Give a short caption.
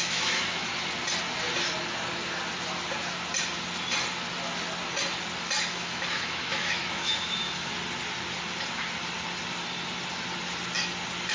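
Butter and chopped vegetables sizzling on a large iron tawa while a metal spatula and a flat masher scrape and strike the griddle in sharp, irregular clacks. A steady low hum runs underneath.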